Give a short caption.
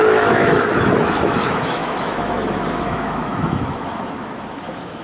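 A motor vehicle's engine passing close by.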